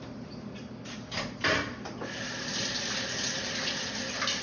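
A few light clicks and one sharp clack, like a metal fork striking a metal sheet pan, then from about two seconds in a steady rush of water running from a tap that keeps going.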